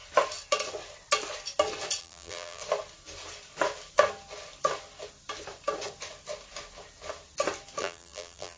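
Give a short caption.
Wooden spatula stirring unpopped popcorn kernels in hot oil in a square nonstick pan.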